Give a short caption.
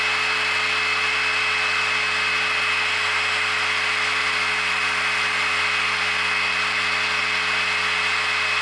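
Electric drill running steadily under load, its bit boring into a wooden hatchet handle. A constant whine with no pauses or changes in speed.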